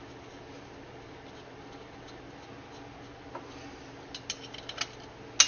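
A few sharp metallic clicks and taps in the second half, the loudest near the end, from a small bolt and hand tools being handled on a motorcycle engine's cylinder head, over a steady low hum.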